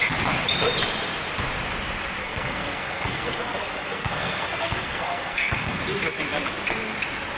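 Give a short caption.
Basketballs bouncing on a wooden gym floor during play, in repeated short knocks.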